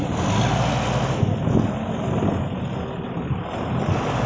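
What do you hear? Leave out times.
Isuzu 6BG1 six-cylinder diesel engine of a 6-tonne Dalian CPCD60FA forklift running as the truck drives and turns.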